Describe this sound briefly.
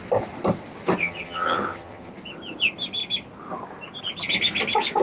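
Young hens making soft, high chirping and trilling calls.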